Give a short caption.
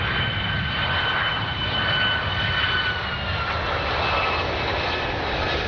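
Boeing 757 jet airliner on final approach.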